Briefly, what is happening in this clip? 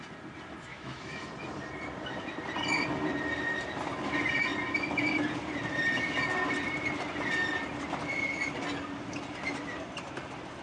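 Brill Model 75 railcar passing close by.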